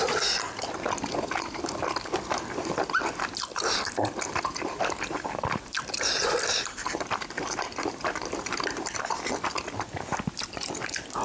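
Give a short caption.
Close-miked eating of cheesy spicy ramen.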